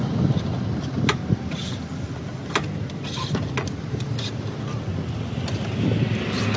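Plastic price digits clicking and knocking as they are pulled off and slotted into a fuel-station price board, a dozen or so separate clicks, with a louder knock near the end. Under them runs a steady low rumble.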